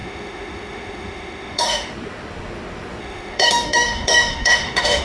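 Metal spoon clinking against a frying pan while brown sauce is spooned out: one ringing clink about two seconds in, then a quick run of clinks near the end.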